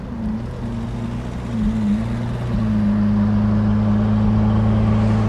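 Lamborghini Aventador's V12 engine through a Capristo cat-less straight-pipe exhaust, running at low revs as the car rolls up and then holding a steady low drone at idle. It grows louder about two to three seconds in.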